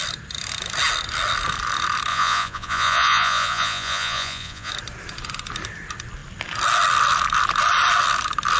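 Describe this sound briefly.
Spinning reel's drag buzzing as a big, hard-pulling snook takes line, in long runs broken by short pauses.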